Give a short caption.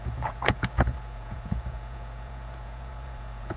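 Computer keyboard keystrokes, scattered and irregular.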